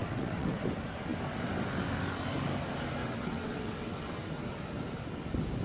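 Jet engines of a Batik Air airliner on landing approach: a steady rushing noise with a whine that swells in the middle, over wind on the microphone.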